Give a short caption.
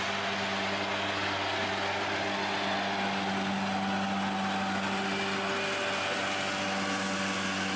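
John Deere 6145R tractor's six-cylinder diesel engine running steadily under load while its Kuhn disc mower spins and cuts grass, a steady engine hum under a wide whirring hiss.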